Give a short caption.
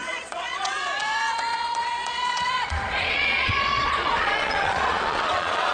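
A volleyball bounced repeatedly on a hardwood court before the serve, with short high sneaker squeaks.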